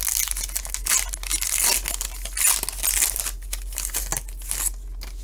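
Foil wrapper of a Panini Certified football card pack being torn open and crinkled by hand: a series of short rips and crinkles, the sharpest a little past a second in and around the three-second mark.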